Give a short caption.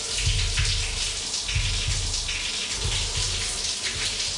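Shower running: water spraying steadily onto a person and the tiled stall.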